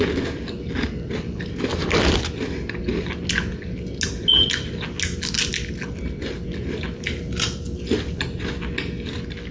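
Bites and chewing of a crisp saltine cracker coated in seasoned oil: short, irregular crunches spread throughout, still crisp and not soggy.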